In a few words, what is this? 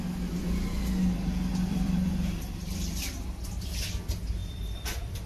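rumble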